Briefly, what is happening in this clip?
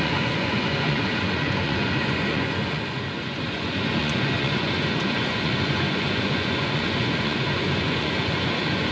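Steady rushing noise at the stove, where fish bubbles in oil and yogurt in a nonstick frying pan.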